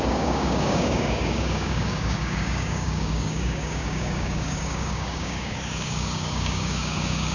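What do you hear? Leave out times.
Road traffic on a busy multi-lane street, cars passing one after another in swells of tyre and engine noise.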